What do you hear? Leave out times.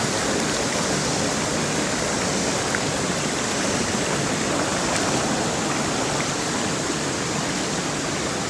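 Rushing water of a spring-fed stream pouring over a low mill-dam spillway and running fast over a shallow bed.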